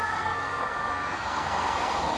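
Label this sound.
siren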